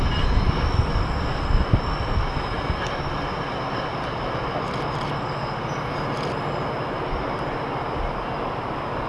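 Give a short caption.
GO Transit bilevel passenger coaches rolling past on the track, their wheels rumbling on the rails.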